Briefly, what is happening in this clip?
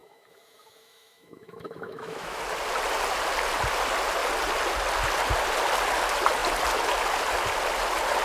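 Creek water rushing and gurgling over rocks, a steady hiss of flowing water.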